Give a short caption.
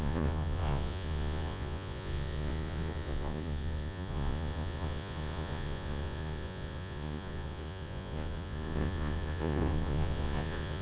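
A motor vehicle's engine running steadily as a low rumble.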